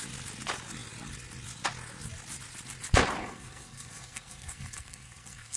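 A few sharp knocks over rustling and movement in grass, the loudest a short bang with a brief low rumble about two and a half seconds in.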